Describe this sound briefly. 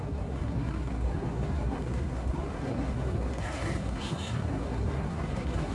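Wind buffeting the microphone of a moving motorcycle, with a steady roar of road and engine noise.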